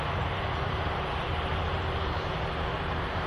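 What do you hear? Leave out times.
Asphalt cold-milling machine at work: its diesel engine and cutting drum grinding up old runway asphalt, with millings running up the conveyor into a dump truck. A steady, dense rumble and grind.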